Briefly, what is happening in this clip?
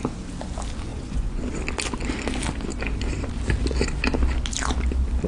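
Close-miked eating of red velvet cake with cream cheese frosting: repeated bites and chewing, with many short wet mouth clicks and smacks over a steady low hum.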